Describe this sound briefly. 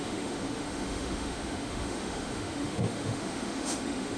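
Electric pet-grooming tool running steadily, its motor giving an even hum and hiss.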